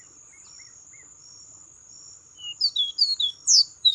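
Caboclinho (a Sporophila seedeater) singing a quick run of sharp whistled notes that slide downward, starting a little past halfway, over a steady high insect trill.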